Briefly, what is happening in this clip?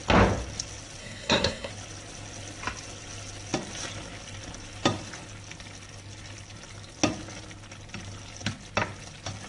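A spatula stirring diced pork in a frying pan, knocking and scraping against the pan, over a faint simmer of the sauce.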